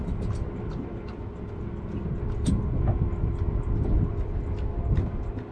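Panga's outboard motor running steadily under a low rumble of wind and water, with scattered sharp knocks and taps.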